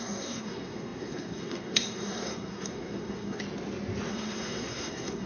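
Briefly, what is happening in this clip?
Close-miked eating of a breaded chicken finger.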